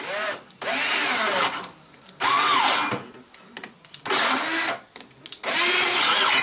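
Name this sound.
cordless drill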